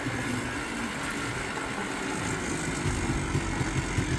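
1986 Polaris Scrambler 250's two-stroke engine running as the three-wheeler is ridden across grass, growing louder about two and a half seconds in.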